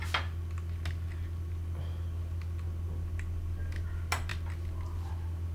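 A few scattered sharp clicks of computer keys over a steady low electrical hum, two of the clicks louder: one about a third of a second in and one just after four seconds.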